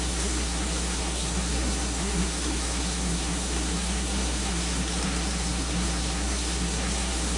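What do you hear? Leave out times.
Steady electrical hum made of several fixed low tones, over a constant hiss, unchanging throughout.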